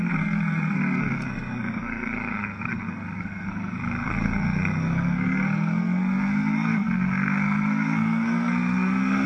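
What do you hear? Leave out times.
Aprilia RSV4 superbike's V4 engine, heard from on board.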